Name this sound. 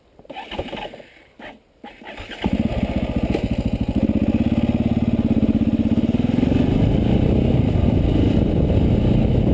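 motorcycle engine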